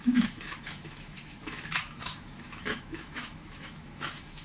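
Scattered crisp crunches and clicks of close-up eating: crispy pata (deep-fried pork knuckle) being chewed and handled with bare hands. A brief low hum comes near the start.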